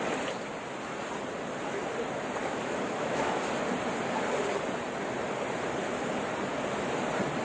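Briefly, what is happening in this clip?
Typhoon storm noise: a steady, loud rush of heavy rain and water, with a few faint knocks.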